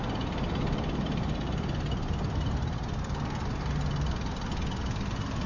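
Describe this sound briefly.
Steady rumble and hiss of a moving bicycle: tyres rolling over brick pavers, with wind on the microphone.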